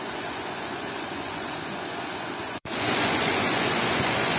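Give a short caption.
Water overflowing the Upper Manair Dam's masonry spillway, a steady rush of water cascading down the sloping face.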